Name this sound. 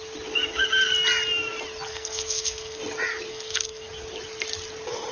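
bird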